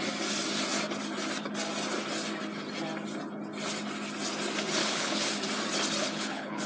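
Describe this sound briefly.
Jacket fabric rustling and rubbing against a phone's microphone as the phone is handled, in irregular scratchy strokes, over a steady low hum.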